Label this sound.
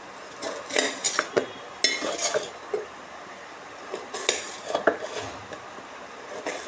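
kitchen utensils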